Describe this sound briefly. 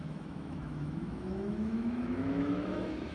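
A motor vehicle driving past.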